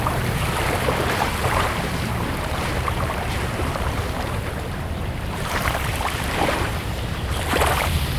杉福漁港, Liuqiu Township - Small beach
Small beach, Sound of the waves, Diving Exercises
Zoom H2n MS+XY
Pingtung County, Taiwan, 1 November 2014